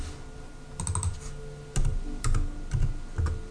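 Computer keyboard typing: scattered, irregular keystrokes, some in quick pairs, as values are entered into a design program's position fields.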